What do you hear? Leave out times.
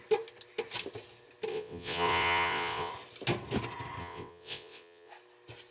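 PVC sink drain pipe and slip-joint fittings handled by gloved hands: scattered plastic knocks and clicks with rubbing as the pipe is twisted and worked loose.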